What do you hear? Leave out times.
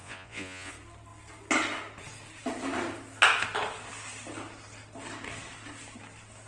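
Hands kneading soft oil-and-butter cookie dough in a plastic mixing bowl: irregular soft pats and squishes, with now and then a sharper knock as the bowl is shifted and turned on the table. A faint steady low hum sits underneath.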